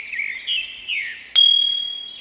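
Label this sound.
ding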